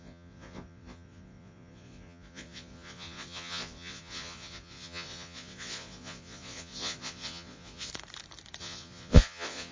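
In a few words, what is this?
pack wrapper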